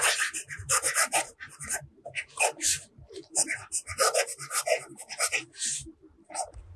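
Fountain pen nib scratching across notebook paper in short, irregular strokes as cursive is written.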